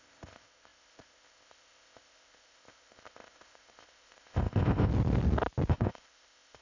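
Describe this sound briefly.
Worn film soundtrack running over blank frames: a faint hiss with scattered clicks and pops.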